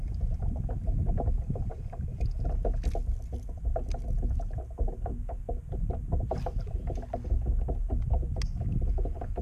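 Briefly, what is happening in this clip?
Kayak paddle strokes: the double-bladed paddle dipping and splashing in calm water, with water dripping off the blade and small clicks and knocks, over a steady low rumble.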